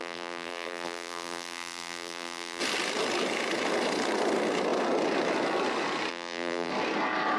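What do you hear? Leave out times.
Several go-kart engines running as three karts race around the track: a steady wash of engine noise.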